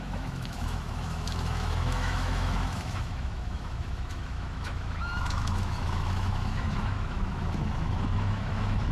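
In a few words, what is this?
engine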